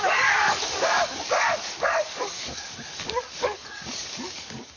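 Mountain gorillas calling in a rapid series of short cries that slide in pitch, loud at first and fading toward the end: aggressive calls as females drive off a young male.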